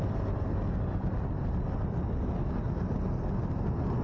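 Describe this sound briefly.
Steady low rumble of a motorcycle under way: the engine running at cruising speed mixed with wind buffeting the microphone.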